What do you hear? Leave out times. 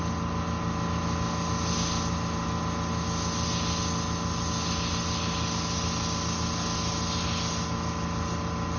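An airbrush with a siphon-feed paint bottle spraying paint onto paper towel.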